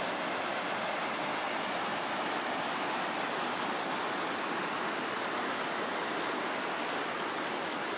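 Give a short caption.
Stream water rushing over rocky ledges in rapids, a steady churning noise of white water.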